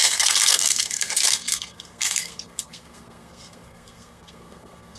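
Foil wrapper of a 2021 Panini Prizm football pack being torn open and crinkled by hand. A burst of crackling runs for about two seconds, then comes one short crinkle, then only a few faint ticks.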